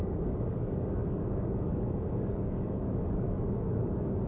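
Steady in-cabin road and engine noise from a Honda S660 cruising at about 90 km/h, with the drone of its mid-mounted 658 cc turbocharged three-cylinder behind the seats. The noise is even and low-pitched, with no sudden events.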